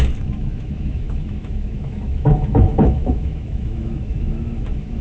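Steady low rumble of a passenger train running, heard from inside the carriage. There is a sharp knock at the very start and a cluster of three short, louder sounds about halfway through.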